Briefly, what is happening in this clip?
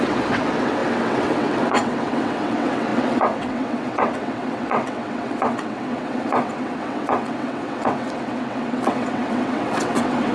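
Kitchen knife chopping octopus tentacles on a cutting board: about ten sharp knocks of the blade on the board.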